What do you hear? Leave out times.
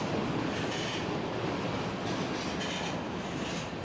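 Covered hopper cars of a freight train rolling slowly past, wheels clicking over rail joints with intermittent high-pitched wheel squeal.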